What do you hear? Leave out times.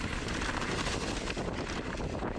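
Heavy wind buffeting the microphone during a fast descent, a dense low rumble with constant rattling and clicking from the ride.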